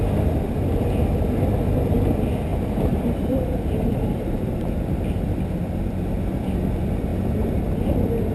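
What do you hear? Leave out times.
Wind noise on the microphone of a GoPro mounted outside a moving Toyota 4Runner. It is a steady low rumble, with the vehicle's driving noise underneath.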